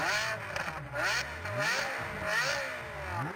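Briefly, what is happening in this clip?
Lamborghini supercar engines idling with a steady low hum and being revved again and again, each rev a quick rise and fall in pitch.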